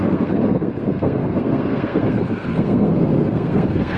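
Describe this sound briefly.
Airbus A350-900's Rolls-Royce Trent XWB jet engines rumbling as the airliner lands and rolls out.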